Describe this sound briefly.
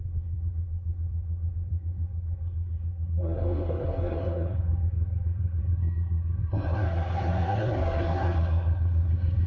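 Two FEC GE ES44C4 diesel locomotives approach with a low engine rumble that grows louder, and sound the horn for the grade crossing in the long, long, short, long pattern.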